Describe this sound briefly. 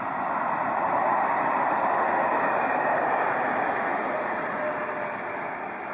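SNCF Z 7300-series (Z2) electric multiple unit passing along the line.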